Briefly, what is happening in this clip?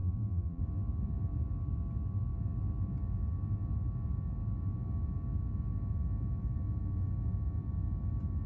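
Boeing 737-800's CFM56 jet engines running steadily, heard from inside the passenger cabin: a loud, even low rumble with a steady whine over it.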